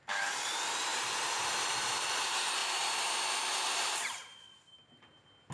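Makita 160 mm electric circular saw (650 W, 100 V) switched on and run free without cutting for about four seconds, with a steady high whirr. It is then switched off and spins down with a falling pitch, leaving a faint thin whine, and there is a click near the end.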